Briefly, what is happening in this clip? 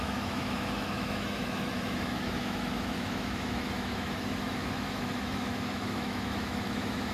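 Diesel engines of Tata tipper trucks running steadily, with a steady whine as the tipper bodies are raised hydraulically.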